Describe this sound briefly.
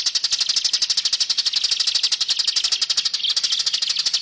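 Eurasian tree sparrow giving a loud, unbroken, very rapid chatter of harsh chirps: the agitated 'fighting' call, with only a few brief breaks.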